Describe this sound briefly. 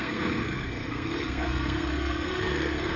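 Yamaha TW200's single-cylinder four-stroke engine running at low trail speed.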